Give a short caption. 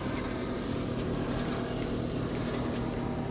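Motorboat engine running, a low steady drone.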